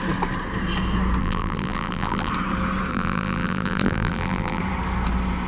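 Electric trolling motor (Minn Kota i-Pilot) humming steadily as it holds the boat on spot lock in the current, under a steady hiss of water and wind, with a few faint ticks.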